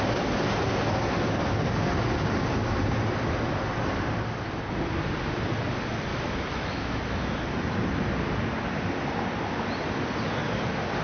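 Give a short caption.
A JR West 207 series DC electric commuter train passing close by.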